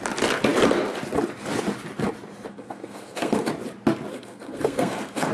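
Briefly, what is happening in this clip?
A folding knife slicing along the packing tape of a cardboard shipping box, with irregular scraping and rustling of the cardboard and a few sharp knocks as the box is handled and its tape pulled open.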